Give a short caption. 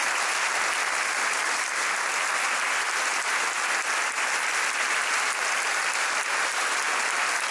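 Theatre audience applauding: dense, steady clapping that holds at an even level throughout.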